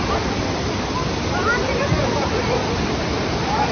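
Waterfall pouring down several rock tiers: a loud, steady rush of falling water, with people's voices faintly mixed in.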